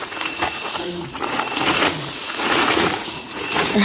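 Thin plastic liner bag crinkling and rustling in irregular bursts as hands pull it open.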